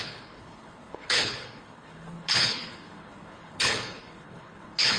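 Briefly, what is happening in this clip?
Large tower clock movement ticking.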